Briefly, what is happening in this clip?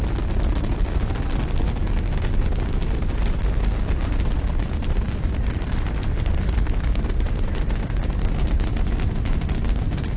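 The Saturn V's five F-1 first-stage engines during liftoff and climb: a loud, continuous rumble, heaviest in the low end, with no let-up.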